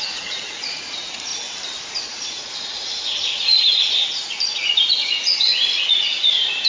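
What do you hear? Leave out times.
Small songbirds chirping and twittering in high, short calls.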